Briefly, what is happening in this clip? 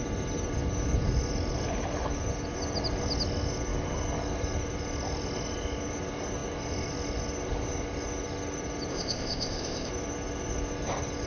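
Night insect chorus of crickets: a continuous high, fast-pulsing trill.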